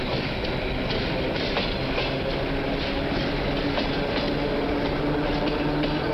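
Elektriraudtee electric multiple unit passing close by: a steady loud rumble of the cars with irregular clicks from the wheels over the rails and a steady hum running through it.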